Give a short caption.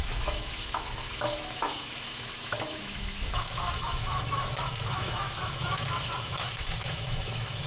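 Whole fish frying in hot oil in a wide steel pan.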